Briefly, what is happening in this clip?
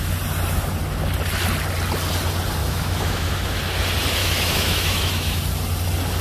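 Small waves lapping and washing onto a sandy shore.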